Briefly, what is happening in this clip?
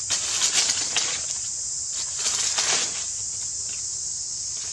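Dry leaves rustling and crackling in several short bursts as they are moved by hand, over a steady high insect buzz.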